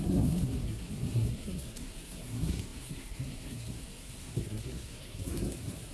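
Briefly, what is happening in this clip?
Thunder rolling over steady rain.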